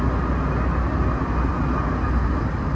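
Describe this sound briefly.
Inside a rubber-tyred Alstom NS-93 metro car running between stations: a steady low rumble with a faint whine.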